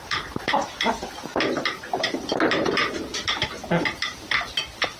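A red fox and a cat moving against each other close to the microphone: a run of irregular light clicks and taps, a few a second, with a few faint short animal calls.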